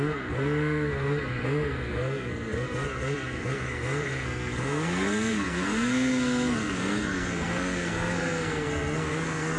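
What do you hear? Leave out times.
Snowmobile engine running hard.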